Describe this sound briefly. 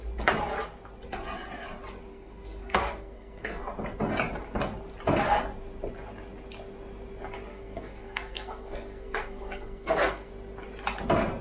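A large metal spoon stirring thick curry goat stew in a metal Dutch pot, clinking and scraping against the pot's side in irregular knocks, more than a dozen of them.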